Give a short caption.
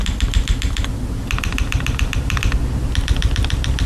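Mechanical keyboard sound test on a Wind Studios Wind X 65 with a POM plate, lubed 63.5g Durock POM linear switches and GMK Kaiju keycaps, with a clacky, poppy sound.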